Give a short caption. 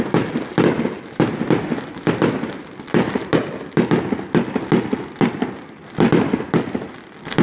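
Fireworks display.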